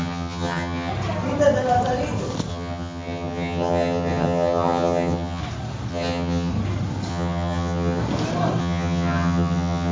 Santiago de Cuba, casa cerca de Villa Tropico